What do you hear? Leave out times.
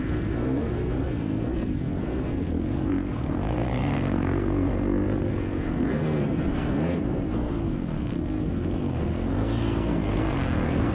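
Husqvarna FC350 single-cylinder four-stroke motocross bike engine running hard under race load, its pitch rising and falling with the throttle and gear changes, with rushing wind noise.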